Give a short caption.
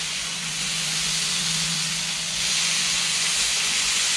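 Smashed beef burger patties sizzling on a hot Blackstone flat-top griddle under two cast-iron burger presses.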